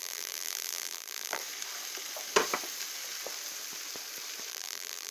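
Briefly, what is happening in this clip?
Chopped okra sizzling as it is stir-fried in a frying pan, with a spatula now and then scraping and knocking against the pan.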